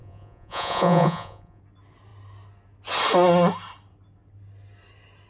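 A woman blowing her nose hard into a cloth handkerchief twice, each blow starting with a hiss of air and turning into a short buzzing honk. There are softer breaths in between.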